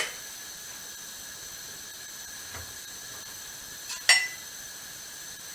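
Steady faint hiss from a gas stove heating a pan of dry sugar, with two sharp metallic clicks about four seconds apart from the pan knocking on the stove grate.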